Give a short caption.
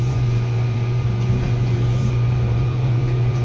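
Inside a Matsumoto Electric Railway electric train in motion.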